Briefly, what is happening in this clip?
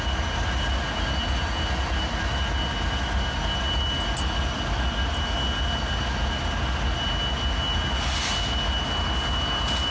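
Diesel locomotives idling in a locomotive shop yard: a steady low rumble with a steady high whine on top. Now and then there is a short hiss of air.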